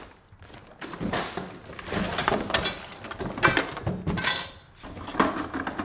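Clatter of a push lawn sweeper being lifted out of its cardboard box and handled: irregular knocks, clinks and rustling of packaging, with a quick rattle of clicks about four and a half seconds in.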